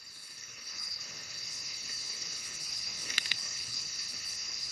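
Crickets chirping in a steady high trill that fades in over the first second, with two quick sharp clicks about three and a half seconds in.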